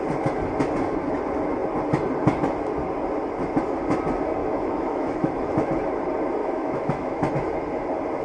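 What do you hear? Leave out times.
A passenger train running along the track: a steady rolling noise of its wheels on the rails, with scattered clicks from the track.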